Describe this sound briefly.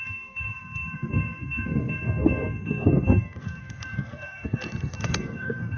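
A BNSF freight locomotive's air horn sounds the grade-crossing signal, several notes at once: two long blasts, a short one.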